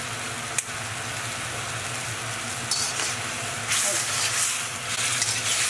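Diced tomatoes and ketchup sizzling in a hot wok, a steady frying hiss with a single click about half a second in. The sizzle grows louder from about three and a half seconds in as a metal spatula stirs the tomatoes.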